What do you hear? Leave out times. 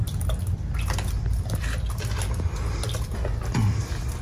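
Water dripping in scattered, irregular drips and clicks over a steady low rumble.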